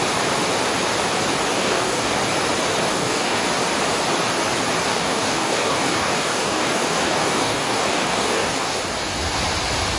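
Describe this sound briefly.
Waterfall rushing, a steady roar of falling water.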